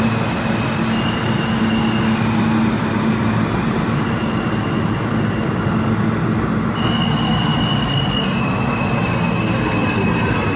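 New York City subway M trains running through an underground station, one pulling out and one pulling in. Steel wheels squeal on the rails in steady high tones that step up and down in pitch several times over the rumble of the running train.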